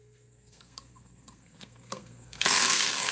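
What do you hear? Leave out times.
A handheld power tool on a long extension spinning out the four 5/16-inch bolts that hold the plastic cooling fan to the scooter's flywheel.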